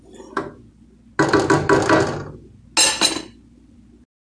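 A wooden spoon clattering against a metal cooking pot: a run of knocks and clinks about one and a half seconds in, then one sharp knock about three seconds in, as the spoon is tapped on the pot and lifted out of the sauce.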